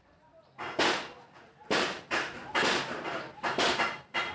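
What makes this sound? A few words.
handling noise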